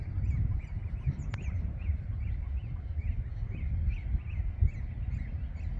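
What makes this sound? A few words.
gosling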